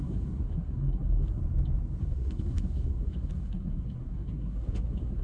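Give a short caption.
A car driving, with a steady low rumble of engine and road noise.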